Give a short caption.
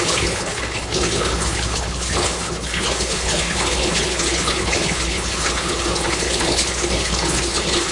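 Kitchen tap running into a steel bowl of cut fish pieces, the water splashing as hands rub and rinse the pieces in the sink.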